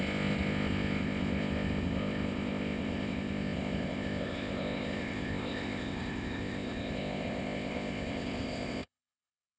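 ATV engine running at a steady, fairly even speed under a constant rush of noise, its pitch wavering slightly midway. The sound cuts off abruptly near the end.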